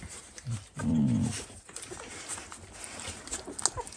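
Small squeaks and whimpers from a litter of 11-day-old Dalmatian puppies, with a louder, low drawn-out grunt about half a second in.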